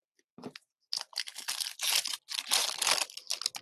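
Foil wrappers of baseball card packs crinkling and tearing as the packs are torn open, in irregular bursts, with the cards being handled.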